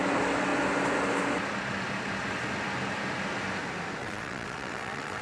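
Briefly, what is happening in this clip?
Diesel construction machines running close by: a Sakai SV525D roller compactor and a New Holland backhoe loader hauling soil in its front bucket.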